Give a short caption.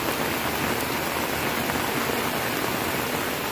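Heavy rain falling steadily, an even hiss of drops.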